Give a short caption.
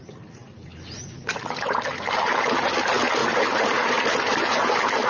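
A hand sloshing and scrubbing in a basin of muddy, foamy water.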